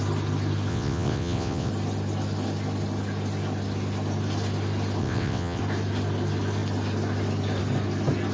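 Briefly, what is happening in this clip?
Water swishing in the drum of an LG Direct Drive front-loading washing machine.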